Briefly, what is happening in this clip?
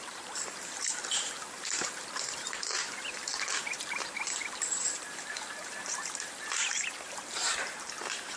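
Wet eating sounds of someone chewing and sucking on steamed chicken feet: a long run of sharp, irregular wet clicks and smacks, with a few brief squeaky sucking sounds.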